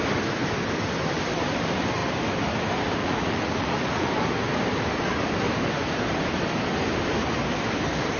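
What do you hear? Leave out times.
Steady rush of water pouring down artificial rockwork waterfalls, even and unbroken.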